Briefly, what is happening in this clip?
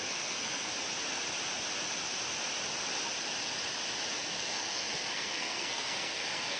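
A tall waterfall rushing steadily as it pours onto boulders at its base.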